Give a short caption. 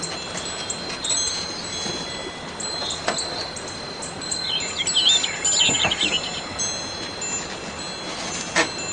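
Wind chimes ringing on and off, several high tones overlapping and fading.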